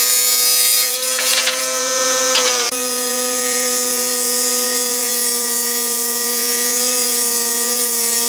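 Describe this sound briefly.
Combination woodworking machine (table saw and jointer-planer) running steadily as wooden boards are fed through it. Its motor hum sags briefly in pitch a few times under the load of the cut, over a constant high hiss of cutting.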